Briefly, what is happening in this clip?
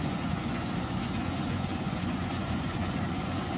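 Kubota DC-105X combine harvester's diesel engine running steadily at a constant, unchanging pitch.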